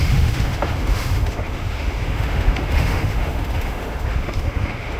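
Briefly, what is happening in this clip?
Wind rumbling over the camera microphone while an electric mountain bike rolls fast over a dirt trail, its tyres crunching on the dirt and leaves and the bike rattling over bumps.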